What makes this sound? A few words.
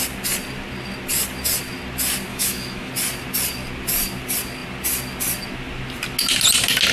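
spray paint can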